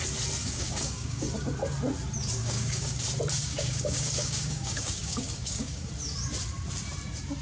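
Short animal calls repeated irregularly, with a few quick high chirps above them and a steady low hum underneath; a burst of water splashing comes near the end.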